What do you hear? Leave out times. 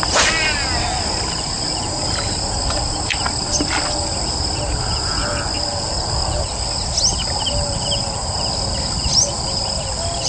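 Insects calling steadily in two high-pitched bands, with a lower run of short repeated calls and a few sharp clicks.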